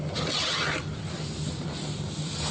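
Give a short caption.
Sheets of a pad of patterned craft paper being handled and turned over: soft rustling and sliding of paper.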